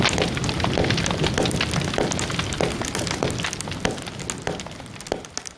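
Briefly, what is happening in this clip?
Rain pattering and crackling, much like a wood fire.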